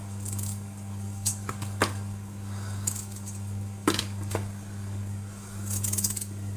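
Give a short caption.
Raw potato chunks being set into a metal roasting tray: light knocks and clicks at irregular intervals. A steady low hum runs underneath.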